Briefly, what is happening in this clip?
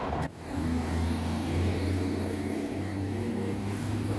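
Heavy trucks running alongside on an expressway, heard from a moving vehicle: engine and tyre road noise.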